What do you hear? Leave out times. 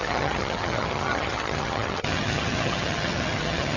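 River water rushing steadily over rocks.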